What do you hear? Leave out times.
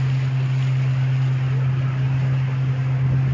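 Motorboat engine running at a steady low drone as the boat cruises across the lake.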